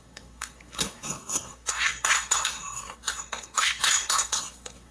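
Metal measuring spoon stirring gelatin powder into a little water in a small ceramic bowl, clinking and scraping against the bowl in quick, ringing runs. The clinks begin about one and a half seconds in.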